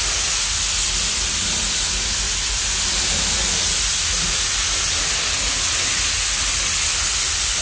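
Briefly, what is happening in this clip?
Gravity-feed paint spray gun hissing steadily as it sprays red topcoat paint, over a steady low rumble.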